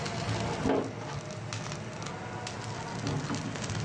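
Gas stove burner flame running steadily while the hair on a mutton trotter held in it crackles and sizzles as it singes black, with one louder crack about a second in.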